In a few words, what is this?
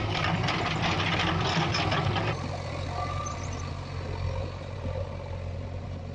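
pouring sand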